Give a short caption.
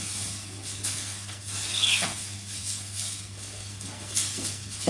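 Rustling and crackling with light knocks, from someone rummaging for a bag out of view.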